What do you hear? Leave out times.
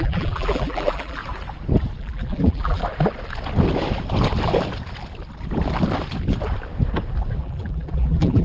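Wind buffeting the microphone over a plastic fishing kayak, with irregular knocks and rustles as a just-landed trout is handled over a small cooler.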